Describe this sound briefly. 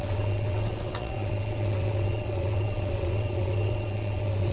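Diesel engine of heavy farm or earthmoving machinery running steadily.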